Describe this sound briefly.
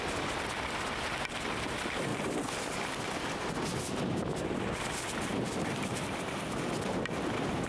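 Wind buffeting the microphone and the hiss of skis sliding over packed snow during a downhill run, a steady rushing noise without a break.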